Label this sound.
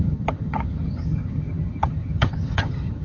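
plastic bag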